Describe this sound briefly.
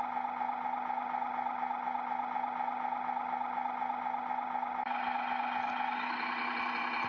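Tamiya 1/14 Mercedes-Benz Actros RC logging truck driving, with a steady diesel-like engine sound.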